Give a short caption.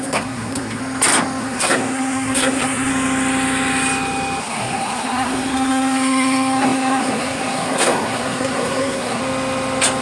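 Tow truck's engine idling steadily.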